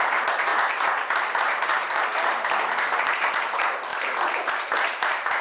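Audience applauding: a dense patter of many hands clapping, thinning near the end into fewer, separate claps.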